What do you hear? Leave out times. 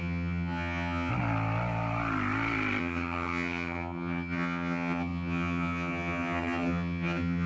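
Motorcycle engine idling with a steady low rumble.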